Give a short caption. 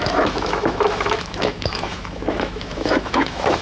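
Leaves and branches of a dense climbing shrub rustling and crackling as several boys scramble up through it, with scuffing footsteps. The crackles are irregular.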